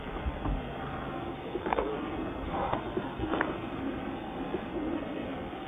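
Racing pigeons cooing over and over in the crates of a pigeon transport truck, with a couple of low rumbles near the start.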